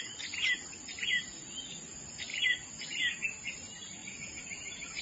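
A wild bird calling repeatedly in a string of short, high chirps, each falling in pitch, irregularly spaced at about one or two a second.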